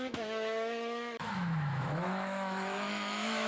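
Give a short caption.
Hill-climb competition cars driven flat out, engines revving high, their pitch dropping at each gear change as they pass through hairpins. Four cars, one after another, in short cuts.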